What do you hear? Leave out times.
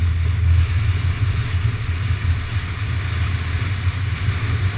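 A car driving on a highway, heard from a GoPro mounted on the outside of the car.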